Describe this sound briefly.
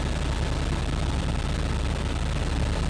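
Helicopter in flight heard from inside the cabin.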